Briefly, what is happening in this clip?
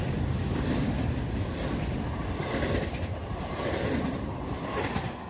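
Double-stack intermodal freight train's well cars rolling past close by: a steady rumble of steel wheels with repeated, unevenly spaced clacks over the rail joints.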